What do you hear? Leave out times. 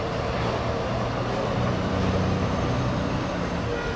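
Steady rumble of passing traffic.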